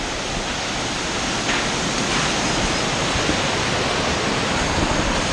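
Steady rush of a fast mountain river below a suspension bridge, mixed with wind buffeting the microphone. A sharp knock comes near the end.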